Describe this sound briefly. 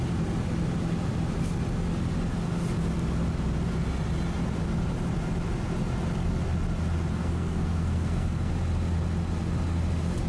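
Steady engine and road noise of a moving motor vehicle, heard from inside its cabin.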